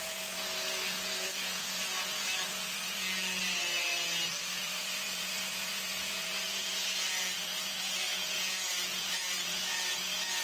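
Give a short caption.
Handheld angle grinder running steadily, its abrasive disc grinding and shaping a small piece of wood into a spatula: a constant motor whine over the hiss of the disc on the wood.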